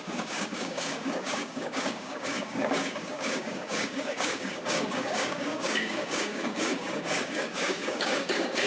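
Coarse rasp scraping back and forth over a hardened gypsum stucco tile in quick, even strokes, about three or four a second: the first rough levelling of the surface, which uncovers the colours beneath.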